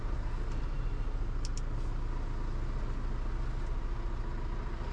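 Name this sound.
vehicle engine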